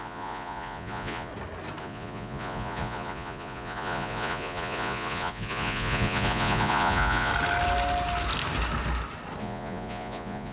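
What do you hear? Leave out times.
Prewar Lionel O gauge toy trains running on three-rail tinplate track.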